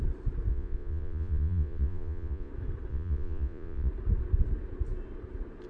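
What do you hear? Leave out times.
Low, uneven rumbling noise with a few faint clicks.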